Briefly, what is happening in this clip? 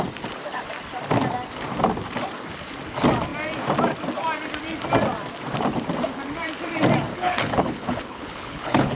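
An eight-oared rowing shell under way, its oars working in a steady rhythm with repeated swells of splash and rigging noise each stroke, over wind on the microphone.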